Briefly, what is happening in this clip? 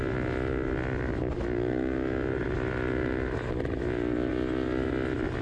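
Motorcycle engine running at road speed, with wind on the microphone.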